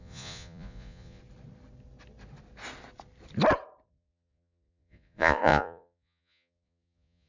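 German Shepherd barking: one loud bark about three and a half seconds in, then two barks in quick succession about two seconds later.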